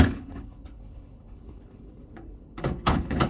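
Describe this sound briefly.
The sheet-metal controller board cage of a Xerox WorkCenter 7830 copier being pushed shut into the machine.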